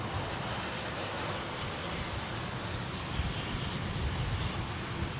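Boeing 787 Dreamliner jet airliner on a low, gusty landing approach: a steady, loud rush of jet engine noise mixed with gale-force wind buffeting the microphone.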